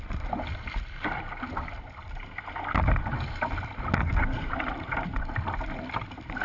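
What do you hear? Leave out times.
Choppy waves splashing and slapping against a small plastic kayak's hull, with a continuous rush of water and several sharp knocks at irregular intervals.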